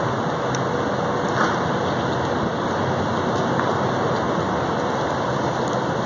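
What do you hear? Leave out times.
A steady rushing noise of outdoor background, even throughout, with a few faint ticks.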